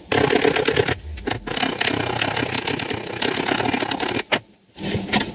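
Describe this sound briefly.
Brass trumpet tubing being handled and worked on a steel mandrel clamped in a bench vise.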